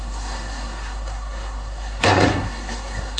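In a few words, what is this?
cooking pot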